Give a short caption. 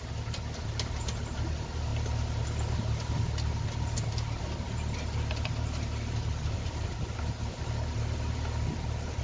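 A boat's outboard motor running at idle speed through a no-wake zone, a steady low drone.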